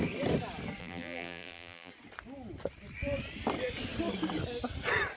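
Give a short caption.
People talking, their words indistinct.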